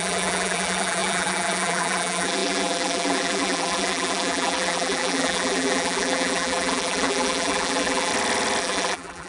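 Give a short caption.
Jensen 25G toy steam engine running steadily under live steam and belt-driving its small generator, a running whirr with a fast, even beat, working well after a full rebuild.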